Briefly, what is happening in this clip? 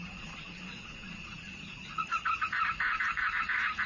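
A male toad calling with its throat sac puffed out.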